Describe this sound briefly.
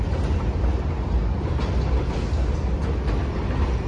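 R32 subway train running past on an elevated steel track: a steady loud rumble of wheels on rail, with clickety-clack over the rail joints.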